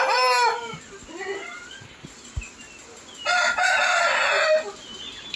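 Roosters crowing: one crow trails off about a second in, and another lasting over a second begins at about three and a half seconds.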